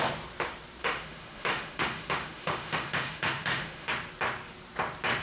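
Chalk writing on a blackboard: a quick, irregular run of sharp taps and short scrapes, about three to four a second, as each stroke of the characters is made.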